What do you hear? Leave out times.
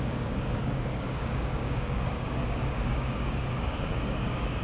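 Taiwan Railways electric local train running on the rails: a steady low rumble with a motor whine that glides up and down in pitch.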